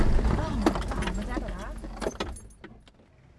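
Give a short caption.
Land Rover Discovery II's V8 running at a slow crawl, heard from inside the cab, with frequent knocks and rattles from the body and suspension over the rough trail.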